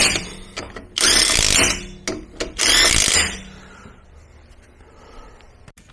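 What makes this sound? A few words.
impact wrench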